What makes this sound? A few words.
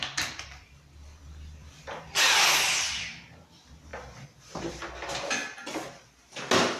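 rotary hammer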